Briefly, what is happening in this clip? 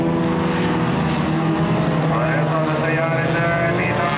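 Several bilcross race cars' engines revving hard as they race past, their notes climbing and dropping over and over as the drivers accelerate and lift through the corners.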